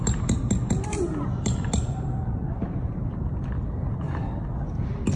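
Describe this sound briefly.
Hammer driving metal tent stakes into the ground.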